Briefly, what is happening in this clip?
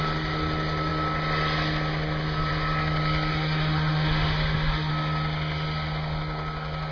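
Helicopter in flight: a steady, unchanging drone with a constant low hum.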